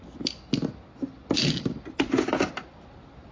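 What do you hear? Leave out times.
Nail-art tools and a stamping plate being handled and set down on a work mat.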